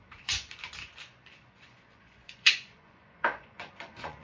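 A few sharp clicks and knocks of a bolt and a cordless drill being handled at a timber stud frame, the loudest about two and a half seconds in.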